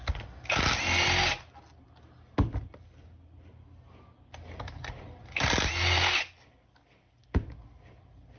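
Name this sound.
power tool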